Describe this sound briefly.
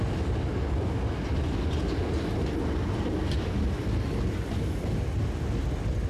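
Hankyu 8300 series electric train pulling out of the station.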